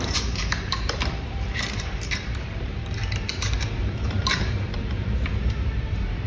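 Small metal clicks and taps of a bolt, nut and bracket being handled and fitted as an e-bike headlight is mounted on the front fork, with a sharper click about halfway through and a short cluster of clicks near the end, over a steady low hum.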